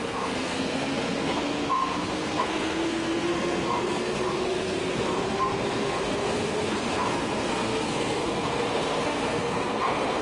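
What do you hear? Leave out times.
Toei 10-000 series electric train pulling out of a station. Its traction motor whine rises slowly in pitch as it accelerates, over steady wheel and running noise.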